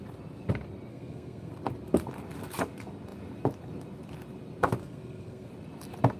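A notebook and loose-leaf pad handled on a table: about nine irregular knocks and taps, some dull thuds, over a steady background hum.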